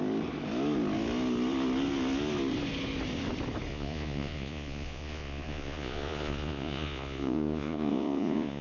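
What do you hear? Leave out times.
A 65cc two-stroke youth motocross bike engine revving, its pitch climbing and dropping again and again as the throttle is worked and the bike is ridden around the track.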